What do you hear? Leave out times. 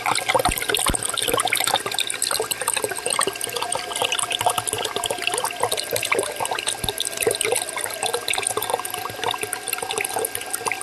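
A stream of water from a mini DIY water pump's outlet pipe splashes steadily into a shallow pool of muddy water.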